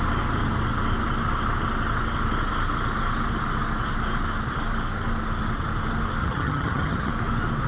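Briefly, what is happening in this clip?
Steady running noise of a motorcycle ridden close behind a bus: engine drone and road noise with a constant hum, and no sudden events.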